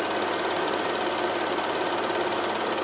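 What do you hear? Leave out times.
Steady mechanical running noise with constant hum tones, unchanging throughout.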